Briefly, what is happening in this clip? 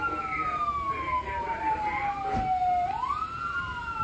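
Siren of a red rescue pickup truck wailing in repeating cycles.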